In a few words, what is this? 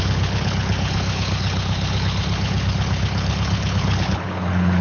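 car engine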